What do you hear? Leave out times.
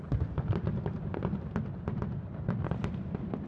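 Aerial fireworks display.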